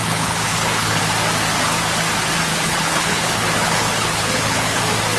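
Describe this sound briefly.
Many thin streams of water pouring from overhead pipes into a live-fish tank, a steady splashing hiss like rain, over a steady low hum.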